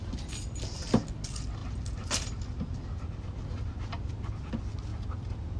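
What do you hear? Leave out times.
A dog moving about close by, its collar hardware jingling.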